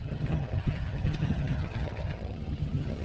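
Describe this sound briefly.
Wind buffeting the microphone over the uneven low rumble of a mountain bike rolling along.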